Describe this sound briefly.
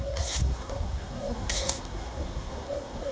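Dried fan palm leaf being torn by hand into strips: four short ripping sounds. A dove coos over and over in the background.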